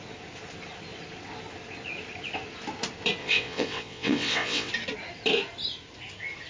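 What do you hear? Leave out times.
A metal spoon stirring meat curry in a cooking pot, clinking and scraping against the pot.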